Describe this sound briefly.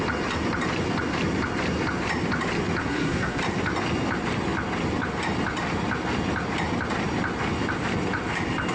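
Sheet-fed offset printing press running: a steady mechanical din with a fast, even clacking from its moving parts.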